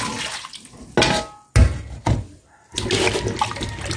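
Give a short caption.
Tap water running and splashing into a bowl of yam cubes in a stainless-steel sink as they are rinsed and swirled by hand.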